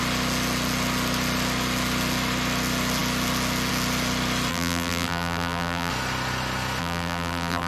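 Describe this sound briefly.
A small engine running steadily at a constant speed.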